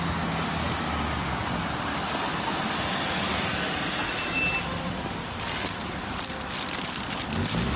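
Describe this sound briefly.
Street traffic: a motor vehicle engine running nearby over a steady hiss of road noise.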